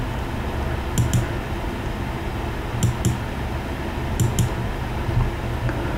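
Computer mouse button clicks, each heard as a quick pair, three times about a second and a half apart, over faint room hiss.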